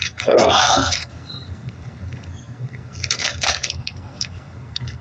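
Crackling and rustling handling noise as toy figures are moved about on carpet, with one louder rough burst lasting under a second about half a second in, then scattered short clicks and crackles.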